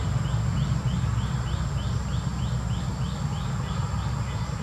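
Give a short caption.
Outdoor ambience dominated by a steady low rumble, typical of wind on the microphone.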